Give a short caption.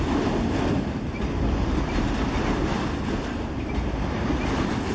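A long freight train of autorack cars rolling past close by.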